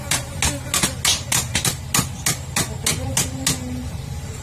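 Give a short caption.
Knife chopping fish on a wooden cutting board.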